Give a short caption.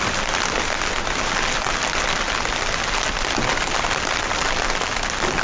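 Heavy rain falling steadily, with a dense patter of individual drops hitting close by.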